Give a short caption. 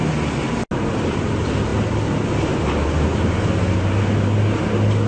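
Sawmill lumber-stacking machinery running with a steady mechanical hum and clatter.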